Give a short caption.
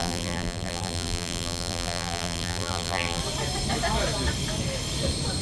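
Running noise of a commuter train heard inside the carriage: a steady low rumble with a high, steady whine on top, under passengers' talk.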